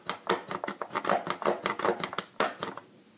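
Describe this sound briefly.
X-Acto knife scraping and picking at a green plastic soda bottle: a run of irregular sharp clicks and short scratches.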